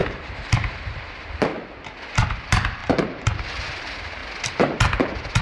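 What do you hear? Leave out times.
Aerial fireworks display.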